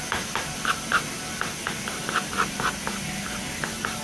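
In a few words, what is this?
pencil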